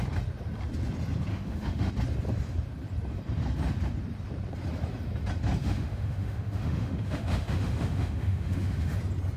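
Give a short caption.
Double-stack intermodal freight train passing close by.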